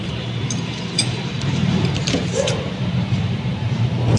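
Metal knitting needles clicking faintly now and then during hand-knitting in wool, with one sharper click near the end, over a low steady hum.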